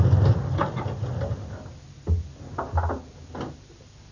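A metal folding loft ladder being pulled down out of an open ceiling hatch: a scraping slide for about two seconds, then a few separate clunks as it comes down and settles.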